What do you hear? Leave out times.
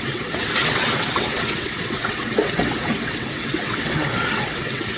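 Water running and splashing as a sluice box is rinsed out into a plastic bucket to collect the concentrates, over a steady rush of running water. Scattered knocks and short rattles come from the metal classifier screen and sluice being handled.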